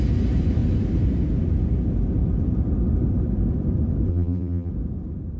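Airliner cabin noise during the landing rollout, with the ground spoilers raised: a loud, steady low rumble from the engines and the wheels on the runway, easing off near the end.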